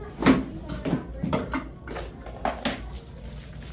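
Classroom clatter: a handful of sharp knocks and clinks of small objects being handled and set down, the loudest about half a second in, with faint voices behind.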